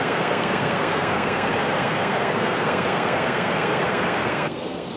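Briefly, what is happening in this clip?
White River Falls, a large waterfall, pouring: a loud, steady, even rush of falling water.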